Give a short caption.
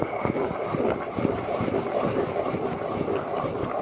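Rapala hand ice auger being cranked through lake ice: a steady, gritty grinding and scraping of the blades cutting into the ice.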